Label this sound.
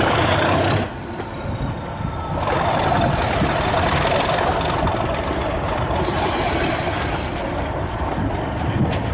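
diesel train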